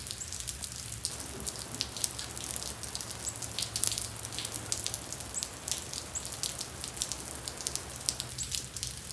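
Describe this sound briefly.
Freezing rain falling on icy ground, a dense, uneven stream of small sharp ticks as the drops land.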